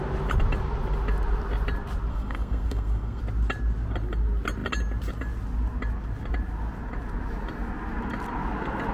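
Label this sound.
dishes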